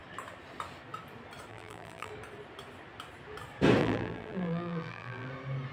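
Spoon clinking and scraping lightly in a stainless steel bowl as filling is worked, with a louder clatter about four seconds in. After it a low voice sounds a few short notes.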